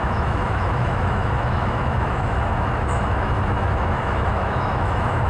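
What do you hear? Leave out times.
Steady outdoor background hiss and rumble, with a few faint, short, high chirps from small birds scattered through.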